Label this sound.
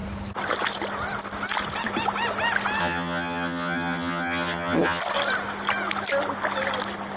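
goose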